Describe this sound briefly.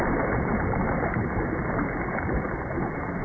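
White sturgeon thrashing and splashing in shallow water as it is released, slowed down so the churning water sounds low, muffled and drawn out.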